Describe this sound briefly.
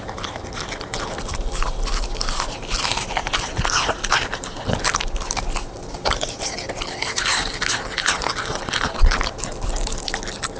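Corgi eating raw food off a plate: wet chewing and biting of raw meat and organ pieces such as kangaroo liver and pork spleen, with many sharp crunches and clicks of teeth.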